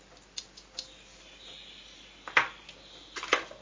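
A few light clicks and taps from a spice shaker being shaken over a glass bowl of eggs, with a faint hiss through the middle. The two sharpest taps come near the end.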